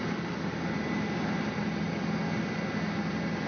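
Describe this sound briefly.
Helicopter turbine engine and rotor heard from inside the cabin: a loud, steady drone with a thin, steady high whine above it.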